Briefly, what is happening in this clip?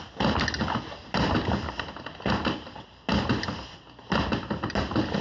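Hand and elbow strikes landing on a BOB torso training dummy: chops, elbows and back fists.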